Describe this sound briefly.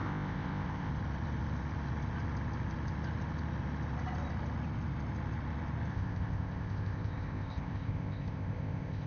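Heavy diesel engine idling steadily, a constant low hum that neither rises nor falls.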